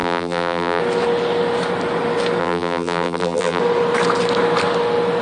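Steady industrial hum and rumble from the JLEC thermal power plant, with a constant droning tone; a few faint short ticks about four seconds in.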